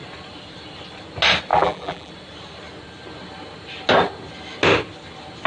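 A metal oven tray knocking and clattering as dough balls are set down and pressed onto it: a short cluster of knocks about a second in, then three single knocks a little under a second apart near the end.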